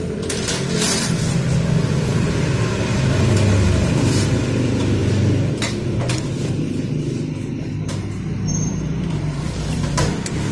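Scattered light clicks and taps from LED backlight strips being pulled off and handled inside an opened LCD TV during a backlight replacement. Under them runs a low rumble that swells about three seconds in and then eases.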